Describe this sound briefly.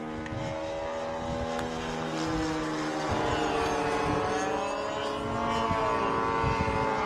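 Radio-controlled scale warbird model airplane flying overhead, its engine droning and wavering up and down in pitch as it passes and the throttle changes.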